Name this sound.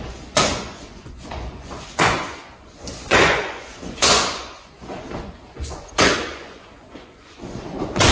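martial arts strikes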